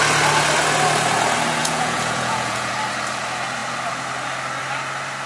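Pickup truck engine idling, a low steady hum that fades out near the end.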